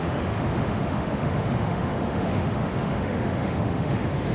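A small bird chirping briefly about once a second, over a steady low rumble of outdoor background noise.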